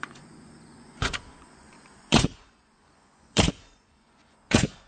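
Pneumatic coil nailer firing four nails into a timber beam, one sharp bang about every second and a bit.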